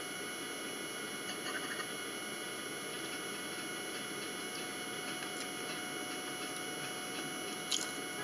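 Steady background hum and hiss of room noise, with faint scattered clicks and one sharper click about seven and a half seconds in.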